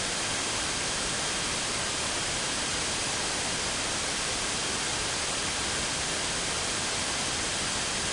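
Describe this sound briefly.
Loud, steady static hiss, brighter toward the treble, with a few faint steady high tones running through it. Nothing starts, stops or changes.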